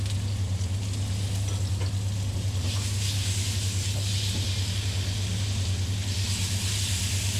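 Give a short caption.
Stir-frying in a wok: mushrooms, shrimp and vegetables sizzling while a metal ladle now and then knocks and scrapes against the wok.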